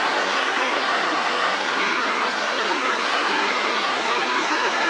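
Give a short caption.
Surf breaking along a beach: a steady, even wash of waves with no single crash standing out.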